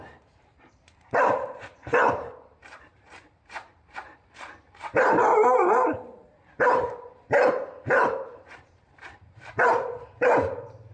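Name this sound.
dog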